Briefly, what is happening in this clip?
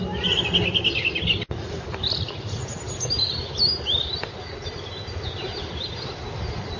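Small songbirds chirping and singing.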